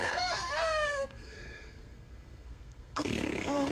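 A baby vocalizing: a high-pitched coo with rising and falling pitch in the first second or so, then a quieter stretch and a short vocal sound near the end.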